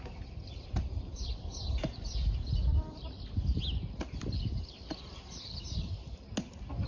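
Small hand hoe chopping into soil, with sharp strikes about every second or two and dull thuds and scraping of loosened dirt between them. Birds chirp in the background.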